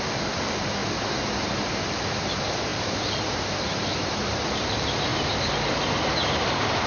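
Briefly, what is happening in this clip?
Steady summer rain shower hissing down on grass.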